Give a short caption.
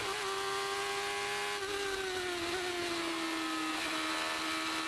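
Formula 1000 race car's 1000 cc motorcycle engine running hard on track, heard from the onboard camera over wind rush. The note dips briefly at each of several gear changes.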